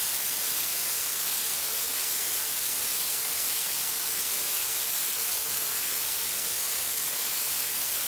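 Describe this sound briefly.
Loud, steady static hiss with a faint steady tone underneath.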